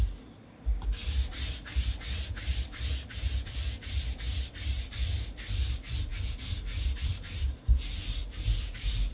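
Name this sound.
rubbing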